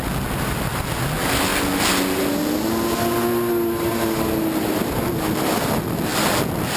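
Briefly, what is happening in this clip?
Sea-Doo personal watercraft engine running at speed, its pitch rising and falling with the throttle, under heavy wind noise on the microphone and rushing water.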